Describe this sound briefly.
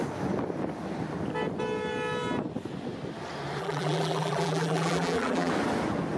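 Classic Scania V8 truck diesel engines running.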